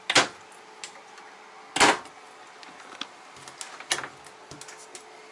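Three sharp knocks, the second the loudest, with a few lighter clicks between them.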